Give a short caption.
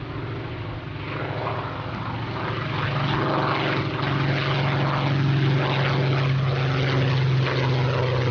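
Supermarine Spitfire Mk.XVIIIe's Rolls-Royce Griffon V12 at high power with propeller noise on the take-off roll.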